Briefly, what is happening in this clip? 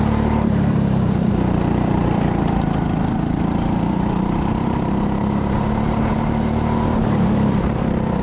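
Go-kart engine running close beneath the driver's seat, its pitch rising and falling again and again as the throttle opens and eases around the track.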